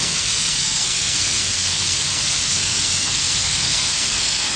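Steam locomotive letting off steam: a loud, steady hiss.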